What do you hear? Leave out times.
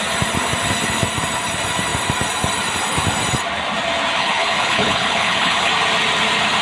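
Large sawmill band saw headrig running and cutting through a debarked meranti log, a steady, continuous sawing noise of the blade in the wood.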